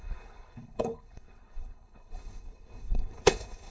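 A big chunk of ice dropped and smashing on the ground: one sharp, loud crack about three and a half seconds in, after a smaller knock about a second in.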